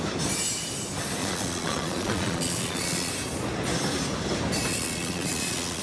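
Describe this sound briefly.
Freight train boxcars rolling past at speed: a steady rumble of wheels on rail with a regular clickety-clack of wheelsets over the rail joints and faint high wheel squeals now and then.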